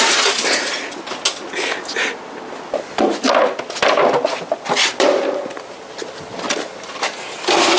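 Stereo speaker cabinets and an amplifier being smashed: several separate hard blows with cracking of wood and plastic, the loudest at the very start.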